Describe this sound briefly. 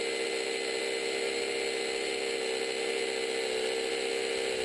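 Electric drill with a masonry bit boring into a concrete wall top, running steadily and loudly.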